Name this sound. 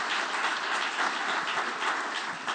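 applause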